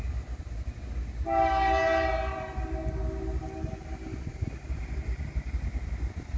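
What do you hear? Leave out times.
Nathan K5H five-chime air horn on a GE AC44CW locomotive sounding for a grade crossing.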